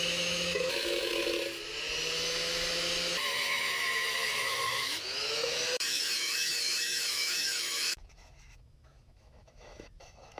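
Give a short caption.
Handheld angle grinder with its disc working a sheet-metal adapter box.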